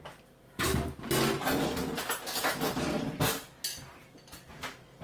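Kitchen clatter of a bowl and spoon being handled for a few seconds, ending in a sharp knock, then a few light clicks.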